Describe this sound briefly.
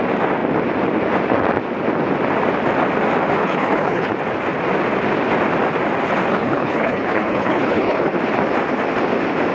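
Steady wind rushing over the microphone of a mountain bike's on-board camera as the bike rides at speed, an even rushing noise with no pauses.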